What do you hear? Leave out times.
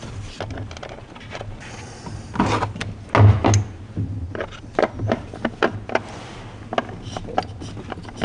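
Hand ratchet clicking in long quick runs as small bolts are run down on top of a diesel engine, with a few louder knocks of tools against metal.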